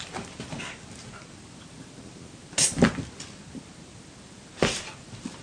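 Two dogs play-fighting: scuffling and short growls, with two louder outbursts about two and a half and four and a half seconds in.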